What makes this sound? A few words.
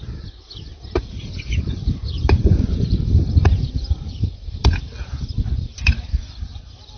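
pickaxe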